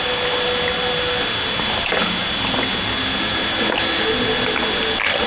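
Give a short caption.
Metal fork knocking against a stainless steel pot.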